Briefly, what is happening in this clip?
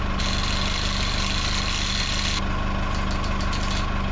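Telehandler's diesel engine idling steadily. Three short hisses stand out over it.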